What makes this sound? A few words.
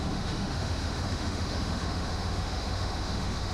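truck engine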